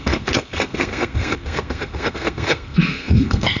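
A coarse brush scrubbing carpet pile in quick back-and-forth strokes, about five a second, working a spotting gel into a red stain. The scrubbing stops about three seconds in, and a sharp click follows just before the end.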